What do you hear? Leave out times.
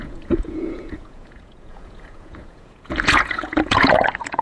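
Seawater splashing and sloshing around an action camera held at the surface as it dips in and out of the water: irregular sharp splashes and gurgles.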